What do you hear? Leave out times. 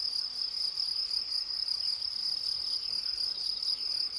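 Meadow insects stridulating in the grass.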